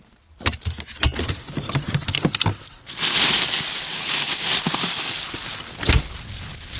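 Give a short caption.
Groceries being handled in a portable truck fridge: clicks and knocks of things being moved.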